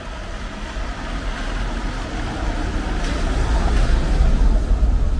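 A motor vehicle driving past on a wet street, its engine rumble and tyre hiss swelling to a peak about three and a half to four and a half seconds in and then easing off.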